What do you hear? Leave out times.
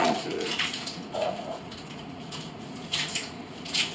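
Paper bags and wrappers rustling and crinkling as small items are handled and unwrapped.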